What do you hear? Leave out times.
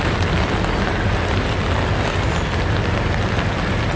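Double-stack intermodal freight train rolling slowly across a steel girder bridge: a steady rumble and hiss of wheels on rail.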